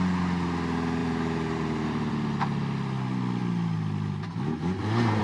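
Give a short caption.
Mitsubishi Sigma's 2.6-litre Astron four-cylinder engine blipped a few times.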